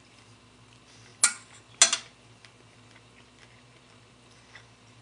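Metal fork striking a white ceramic dinner plate: two sharp clinks about half a second apart, each ringing briefly.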